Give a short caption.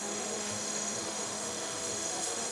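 Steady mechanical running noise, like a workshop machine or blower.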